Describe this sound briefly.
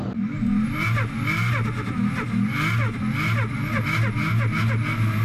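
Turbocharged Toyota 1JZ-GTE 2.5-litre straight-six in a Nissan Silvia S15 revving up and down again and again while drifting, with the tyres squealing.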